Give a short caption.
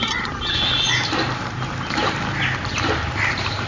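Birds chirping.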